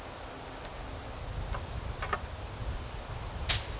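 Knife cutting the head off a quail on a cutting board: a few faint clicks, then one sharp click about three and a half seconds in as the blade meets the board, over a low rumble.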